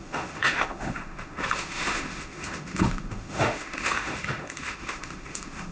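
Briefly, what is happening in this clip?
Scattered small clicks, taps and knocks of hands handling small parts at a desk, over quiet room tone.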